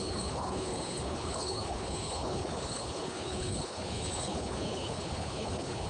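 Young common kestrels calling from the nest box: a long series of short, high calls, about two a second, over a steady low rustle.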